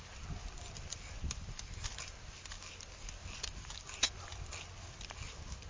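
A drill bit boring slowly into a birch trunk: low grinding and scraping of the bit in the wood, with a couple of sharp clicks in the second half.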